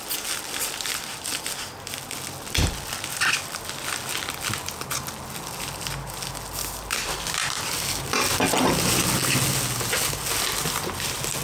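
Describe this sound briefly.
Plastic bubble wrap crinkling and crackling as it is handled and pulled off a boxed part, in irregular bouts.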